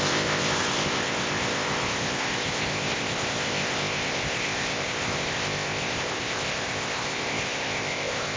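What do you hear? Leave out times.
Heavy rain pouring down, a steady, even rush of water.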